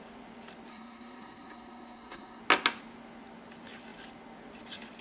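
Steel parts of a Weihrauch HW85/HW95 air rifle's action being handled: a few light metallic taps and clicks, with a sharp double click of metal on metal a little under three seconds in.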